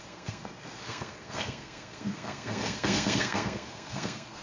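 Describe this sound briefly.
Small dog chewing and pawing at a fabric dog-bed cushion.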